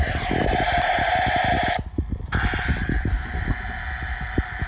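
Receiver static hiss from a CB radio's speaker, with many soft low thumps. About two seconds in the audio cuts out for half a second and returns with a different hiss as the receiver is switched from FM to AM.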